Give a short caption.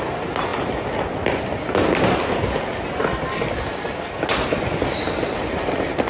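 Fireworks going off continuously in many places.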